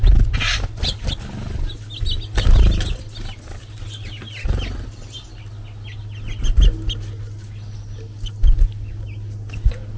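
Small birds at a platform seed feeder, close to the microphone: irregular loud bumps and wing flutters as they land, hop and take off, about six in ten seconds. Faint high chirps come between them, over a steady low hum.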